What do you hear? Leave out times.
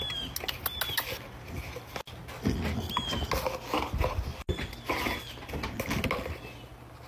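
A dog snapping and mouthing at a cardboard tube held out to it: a string of sharp taps and clicks of teeth and paws against cardboard and deck boards, mixed with the dog's own noises.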